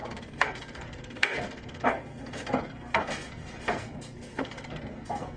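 Kitchen knife chopping cooked chicken breast on a wooden cutting board: about ten sharp knocks of the blade on the board, roughly one every two-thirds of a second, a little uneven.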